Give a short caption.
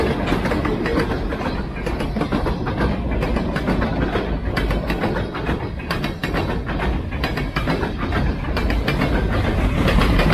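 Freight cars of an Ontario Northland train rolling past: steel wheels clicking over rail joints, with a continuous rumble and rattle from tank cars and gondolas.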